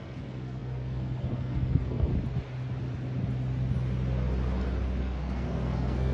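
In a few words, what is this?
traffic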